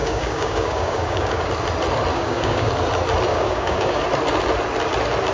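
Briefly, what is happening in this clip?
HO-scale model train, an electric locomotive hauling passenger coaches, running past on the layout track: a steady running noise with many small clicks of wheels over the rail joints.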